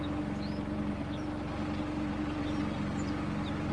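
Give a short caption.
A motorboat's engine running steadily at an even pitch as the boat cruises, with short high chirps scattered over it.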